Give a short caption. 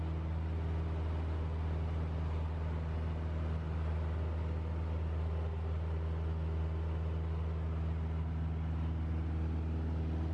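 Aeronca Chief light plane's four-cylinder air-cooled engine and propeller droning steadily in flight, heard inside the cabin.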